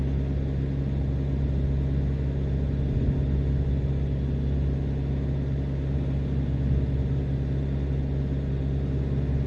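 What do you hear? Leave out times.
Diesel engine on a parked refrigerated tractor-trailer idling steadily, an unchanging low hum.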